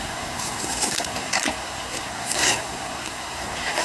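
Scissors making a few short snips as they trim excess double-sided tape off a sheet of craft foam, with pauses between the cuts.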